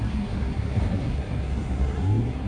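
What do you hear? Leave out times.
Road traffic: vehicle engines running and passing in a steady low rumble that swells and fades, with a few sharp clicks of metal.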